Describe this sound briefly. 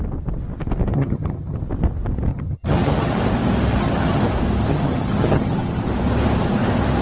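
Wind buffeting the microphone on a moving boat, with water rushing past as a rough low rumble.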